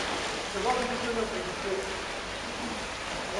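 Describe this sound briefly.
Indoor pool ambience: a steady echoing wash of swimmers splashing through the water.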